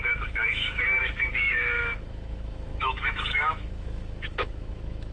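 A thin, tinny voice coming through a small loudspeaker in two bursts, the second shorter. Under it runs a low steady hum in the vehicle cabin, and there are a couple of short clicks near the end.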